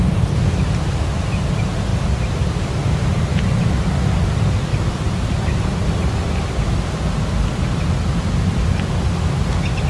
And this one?
Soundscapes > Nature
Mill St ambience and beaming full moon 08/19/2024
Night moon ambience
moon, ambience